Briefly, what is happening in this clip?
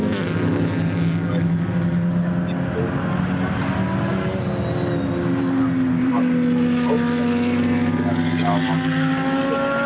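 Race car engines pulling hard on track, their pitch climbing and dropping back again and again as they change gear.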